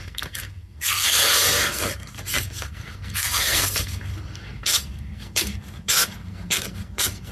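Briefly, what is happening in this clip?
Freshly sharpened A2 tool steel knife slicing through paper as a sharpness test, faint.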